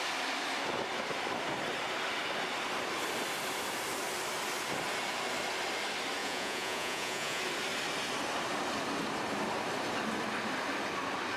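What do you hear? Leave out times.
Hr1 steam locomotive 1009 running past close by with its train of vintage passenger carriages.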